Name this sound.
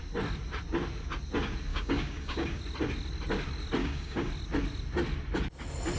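steam train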